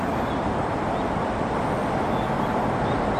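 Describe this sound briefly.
Steady rushing of a muddy river in flood after extreme rainfall: an even wash of noise, with faint short high chirps now and then.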